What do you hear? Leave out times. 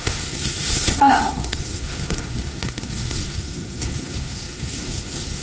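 Octopus skewers sizzling over a burning rice-straw fire.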